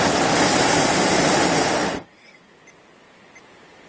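Hot-air balloon's propane burner firing, a loud steady rush of noise that shuts off suddenly about two seconds in, leaving only a faint hiss.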